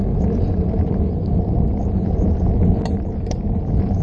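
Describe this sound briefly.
Mountain bike ridden fast down a dirt singletrack, picked up by a camera on the bike or rider: a loud, steady low rumble of tyres on the trail and rushing air.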